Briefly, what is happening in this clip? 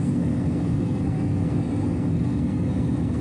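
Steady drone of an Airbus A321 in flight, heard from inside the cabin: engine and airflow noise with a constant low hum and a few steady higher tones, unchanging throughout.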